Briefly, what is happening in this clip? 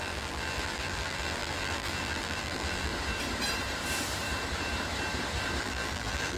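Diesel freight locomotives passing close by at speed: a steady low rumble of engines and wheels on rail.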